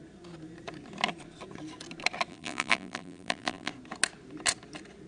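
Hard plastic toy pieces clicking and tapping irregularly as they are handled, over faint background voices. Near the end comes a short, loud held vocal note that dips in pitch as it ends.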